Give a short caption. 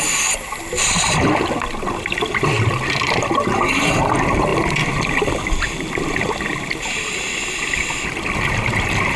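Scuba regulator bubbles heard underwater through a GoPro's waterproof housing.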